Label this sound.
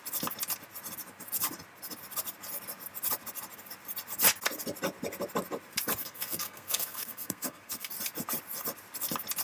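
pen on paper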